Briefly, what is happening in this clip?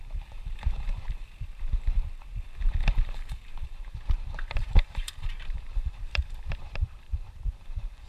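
Mountain bike rolling over roots and rocks on a dirt singletrack, heard from a camera riding on the bike or rider: a constant low rumble and thumping from the bumps.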